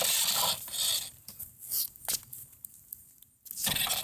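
Scraping and rustling handling noise on a phone taped to an RC car's body, in uneven bursts with a few sharp clicks, as the car is moved about.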